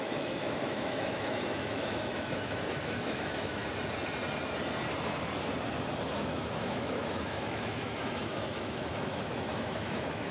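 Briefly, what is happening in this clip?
Double-stack intermodal train of container-laden well cars rolling past: a steady rumble and clatter of steel wheels on rail.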